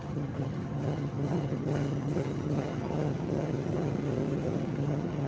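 MBTA commuter rail coaches rolling past the platform as the train pulls out of the station, a steady loud rumble with a low hum and light clicking from the wheels on the rails.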